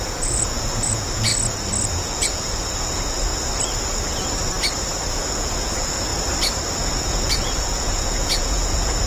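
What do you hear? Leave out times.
Steady high-pitched insect chorus, a continuous shrill trilling.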